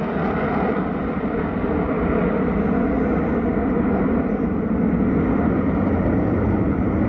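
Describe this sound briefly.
Loud, steady jet noise from a formation of six twin-engine Sukhoi fighters flying overhead, with a faint whine on top.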